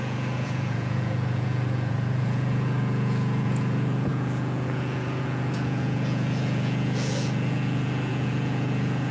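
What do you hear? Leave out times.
A steady low mechanical hum, as of a motor running, with a few faint clicks and knocks.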